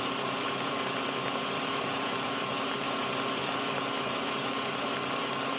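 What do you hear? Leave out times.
Electric stand mixer running steadily at high speed, a constant motor whine, its balloon whisk beating eggs and sugar in a stainless steel bowl until the mix doubles in volume and turns foamy.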